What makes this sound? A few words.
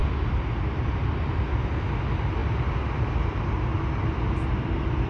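jet engine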